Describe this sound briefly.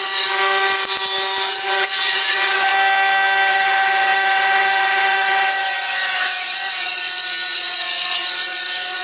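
Stationary woodworking machine running with a steady whine and cutting noise, its pitch sagging briefly several times as rough-sawn boards are fed through: a jointer planing timber.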